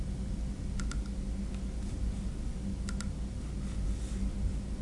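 Two quick double clicks on a computer, about two seconds apart, over a steady low hum.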